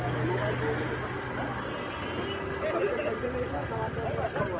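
Several people talking at once in the background, over a steady low hum that fades in the middle and returns near the end.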